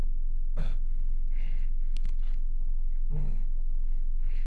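A man's short breathy gasps and sighs, a few scattered over several seconds, over a loud, steady low hum.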